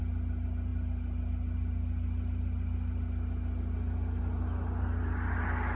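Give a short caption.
Car driving on a road: a steady low rumble of road and engine noise.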